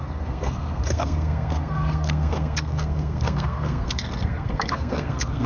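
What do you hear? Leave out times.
Eating at a table.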